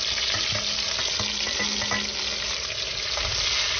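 Chopped onions and green chillies sizzling steadily in hot oil in a steel kadhai, with a metal spatula scraping and tapping against the pan as they are stirred.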